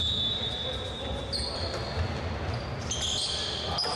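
Sounds of play on an indoor basketball court: a basketball dribbled against the hardwood floor with sneakers squeaking, echoing in a large hall, with players' voices in the background.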